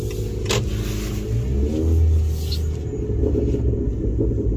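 A 2020 Honda Accord's turbocharged four-cylinder running through a Borla S-Type aftermarket exhaust, heard as a steady low drone inside the cabin while cruising. The pitch rises slightly and the drone grows louder about two seconds in, under a light throttle increase.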